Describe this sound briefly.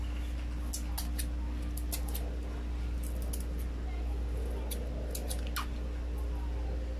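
Scissors snipping dried nori seaweed into thin strips.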